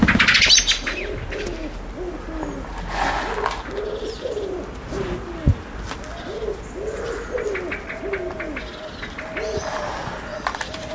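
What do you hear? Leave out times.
A flock of common pheasants feeding.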